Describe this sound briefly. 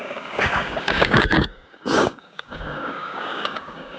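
A person breathing heavily and sniffing.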